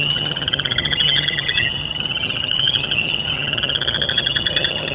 Greentree Park, Kirkwood, Missouri, USA - Greentree Park
Spring ambient dusk recording in this wetland park under the powerlines.
Missouri, United States, 16 March 2021